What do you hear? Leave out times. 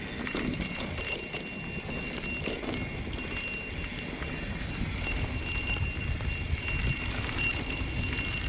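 Mountain bike rolling over a dirt trail: the bike rattles and knocks over bumps, with wind rumble on the microphone. A steady high ringing buzz sounds through most of it, of the kind a rear freehub makes while coasting.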